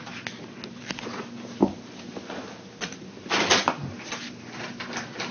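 Kittens playing with a foil ball on carpet: scattered soft taps and rustles, a short thump a little under two seconds in, and a louder rustling scuffle about three and a half seconds in as a kitten pounces.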